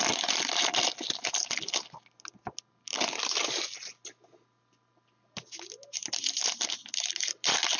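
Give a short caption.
Foil wrapper of a 2016 Panini Unparalleled football card pack torn open and crinkled, with the cards handled and slid against each other, in irregular bursts of crackling separated by short pauses.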